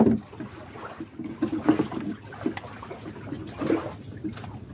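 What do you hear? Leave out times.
Water sloshing and slapping against the side of a small wooden boat, with irregular small clicks and knocks as a caught fish and its line are handled to take the hook out.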